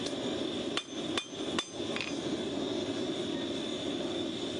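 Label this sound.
hammer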